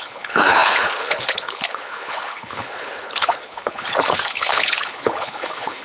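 Dry reeds brushing and crackling against the hull of an inflatable rubber boat as it is pushed into a reed bed, with small water sounds from the boat moving.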